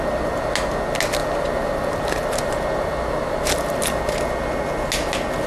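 Small plastic parts of a nano SIM adapter card being handled: a scattering of short, sharp clicks and snaps, a pair of louder ones about four and a half seconds in, over faint room hum.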